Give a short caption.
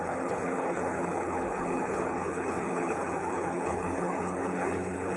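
Steady engine drone of a high-wing airplane in flight, heard from inside the cabin: a low, even hum over a broad rush of engine and air noise.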